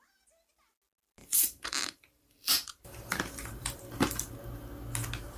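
Handling of plastic takeaway food packaging: two sharp crackles about a second apart, then light clicks and rustles over a low steady hum.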